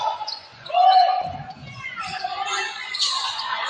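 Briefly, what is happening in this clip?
A basketball bouncing on a hardwood gym floor during play, with players' and spectators' voices in a large gymnasium.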